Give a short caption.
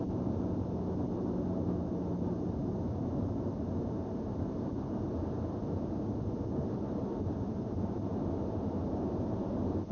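Steady road noise from inside a moving car on a wet road.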